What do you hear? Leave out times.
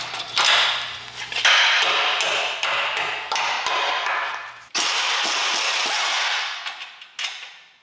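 Hand tools on the rusty shock absorber mounts of a truck frame: pliers and a wrench clanking and tapping on metal, with scattered knocks.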